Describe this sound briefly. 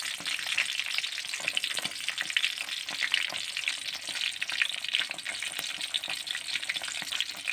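Milkfish frying in hot oil in a wok.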